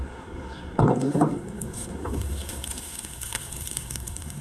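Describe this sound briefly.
Scattered knocks and clatter, two of them sharp and loud.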